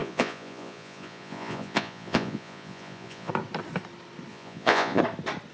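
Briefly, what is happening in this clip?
Wooden blocks being handled on a wooden workbench: scattered sharp knocks and clacks as the pieces are set down and fitted together.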